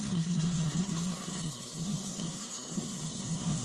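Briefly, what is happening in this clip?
A 12,000-volt electric arc buzzing as it jumps from the electrode tips onto a battery, a harsh, steady buzz with a mains-hum pitch.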